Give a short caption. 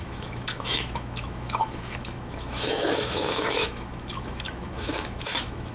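Close-miked chewing and biting of soft golden kiwifruit: scattered small mouth clicks, with a few louder noisy bursts.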